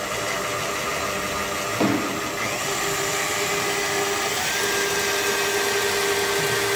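Heavy-duty bowl-lift stand mixer switching on and running steadily at high speed, its wire whisk beating egg yolks in a stainless steel bowl: an even motor whine with a couple of constant tones.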